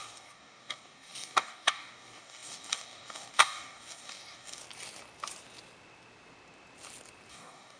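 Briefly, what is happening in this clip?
Screwdriver working a grip frame screw out of a Colt open top revolver.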